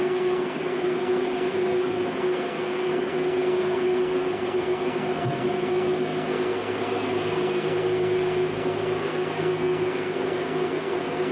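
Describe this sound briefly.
Diesel machinery running in a ship's engine room.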